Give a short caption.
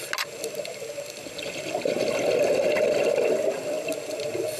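Scuba diver breathing through a regulator underwater: a hissing inhale.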